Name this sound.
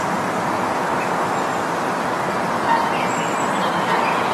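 duck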